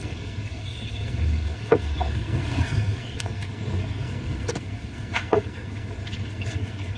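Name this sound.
glass bottle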